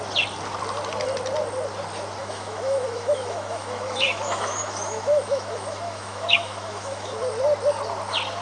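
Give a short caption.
Wild birds calling: a continuous chorus of short, low, repeated calls, with scattered higher chirps and whistles, over a steady low hum.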